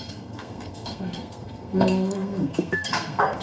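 A metal spoon clinking and scraping against a glass bowl of sauce during eating. About one and a half seconds in comes a short steady low tone that drops off, followed by a brief high ring.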